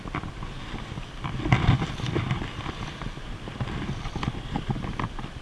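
Water running and splashing in a shallow, rocky stream riffle, with irregular knocks and clicks from handling close to the microphone, loudest about one and a half seconds in.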